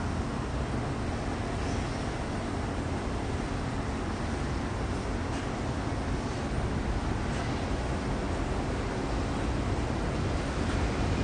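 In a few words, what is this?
jet engine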